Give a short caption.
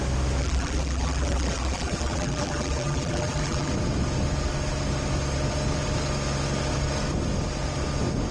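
Tohatsu MFS50 four-stroke outboard motor running close by with the boat under way, over the rush of wake and spray against the hull and wind on the microphone.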